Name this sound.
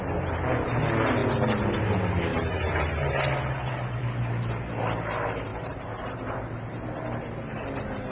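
aircraft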